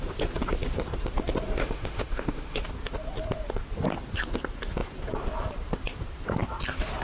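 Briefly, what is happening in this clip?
Close-up mouth sounds of someone eating a soft cream cake: chewing and wet lip smacks with irregular sharp clicks, going on throughout.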